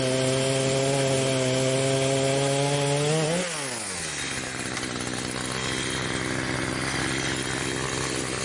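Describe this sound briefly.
Echo 350c two-stroke chainsaw cutting a felled ash log.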